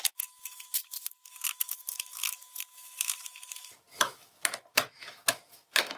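Irregular sharp clicks and light rattles of small metal screws and nuts against a hard 3D-printed plastic part being handled and fitted by hand.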